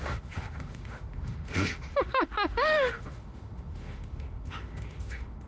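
Australian Shepherds at rough play, one dog letting out a quick run of four or five high yips about two seconds in, followed by a short whine that rises and falls.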